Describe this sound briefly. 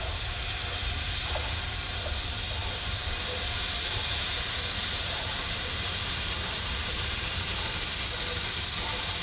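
Steam train approaching: a steady hiss of steam that grows louder throughout.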